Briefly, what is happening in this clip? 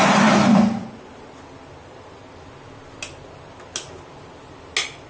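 Wonder Maxie Plus mixer grinder running loud with a steady hum, blending bananas, flour and water into a thick batter.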